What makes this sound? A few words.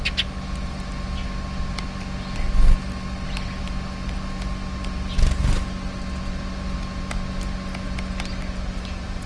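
sparrow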